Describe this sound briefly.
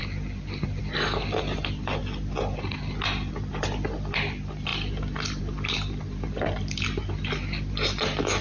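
Close-miked chewing and biting of roast chicken dipped in yogurt sauce.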